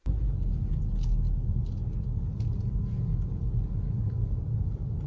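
Steady low rumble of a car's engine and tyres heard from inside the cabin while driving, cutting in abruptly just after the start.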